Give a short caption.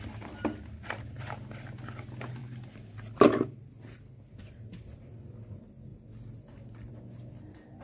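Hands pressing and smoothing loose potting mix in a plastic plant pot: soil rustling and patting.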